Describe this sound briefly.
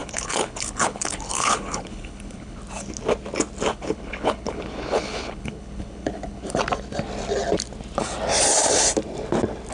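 Chewing and crunching of crispy fried snacks (squid and vegetable twigim).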